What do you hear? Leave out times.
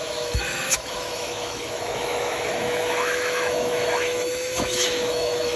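Vacuum cleaner running with a turbo pet-hair brush attachment, worked over car floor carpet.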